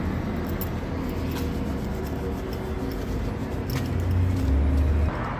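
A steady low mechanical hum with scattered light clicks; the hum swells louder for about a second near the end.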